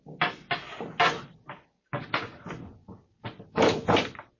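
Evans G2 coated 16-inch drumhead being handled on a floor tom shell: a series of short plastic scrapes and light knocks as the head is lifted and set back onto the shell's edge, loudest about a second in and near the end.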